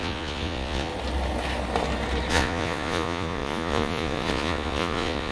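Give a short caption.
00 gauge model train running on its track: a steady motor hum and whirr with a few sharp clicks.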